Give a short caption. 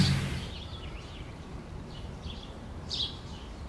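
Birds chirping now and then.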